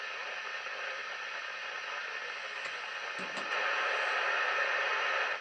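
Static hiss from an Icom ICB-1050 27/81 FM CB receiver's speaker, with the squelch open on channel 19 and no station answering the radio check. The hiss grows louder about two-thirds of the way in, then cuts off abruptly near the end as the squelch is turned to close it.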